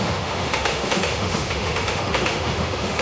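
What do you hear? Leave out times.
Freight train wagons passing close by, the wheels clattering rapidly over the rail joints with a few brief high-pitched wheel squeals.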